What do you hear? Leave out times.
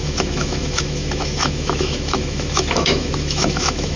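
Metal hand tool scraping and tapping at a backhoe's battery terminal post and cable clamp to clean off built-up grime: irregular sharp clicks and short scrapes, sometimes several in quick succession.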